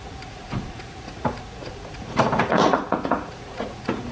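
Mechanical timer knob on an air fryer being turned, giving an irregular series of small clicks and knocks, with the loudest cluster a little under three seconds in.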